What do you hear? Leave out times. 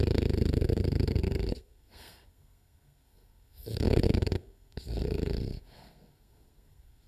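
French bulldog snoring in its sleep.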